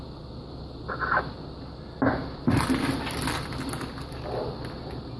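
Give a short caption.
Plastic zip-top bag of crushed pomegranate seeds rustling and crinkling as it is handled.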